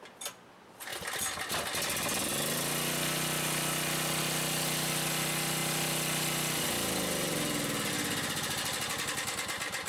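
Portable generator engine running on natural gas starts about half a second in, speeds up, and runs steadily for a few seconds, then its pitch falls as it runs down and stops near the end.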